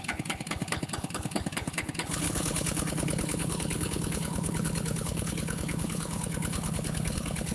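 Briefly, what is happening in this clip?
A two-wheel walking tractor's single-cylinder diesel engine running steadily.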